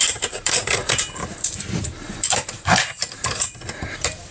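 Irregular metallic clicks and clatter of a hand tool working the chainsaw's clutch during reassembly, as the clutch is being tightened.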